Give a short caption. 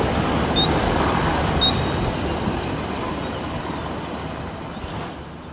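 Road traffic noise, with vehicles passing that swell and fade.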